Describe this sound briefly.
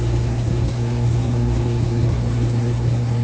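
Wok stir-frying over a gas burner: a steady burner rush and hum with fried noodles sizzling. A metal spatula scrapes the wok.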